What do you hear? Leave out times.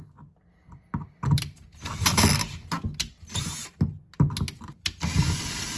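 Cordless drill boring into the stuck centre piece of a sink basket strainer: a string of short, start-and-stop bursts with clicks as the bit catches.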